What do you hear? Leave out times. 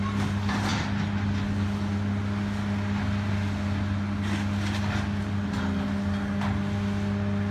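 Caterpillar 330D hydraulic excavator running steadily under load as it tears into the building, with scattered crashes and clatter of falling brick and sheet metal debris.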